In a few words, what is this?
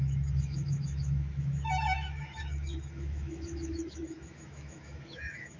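bird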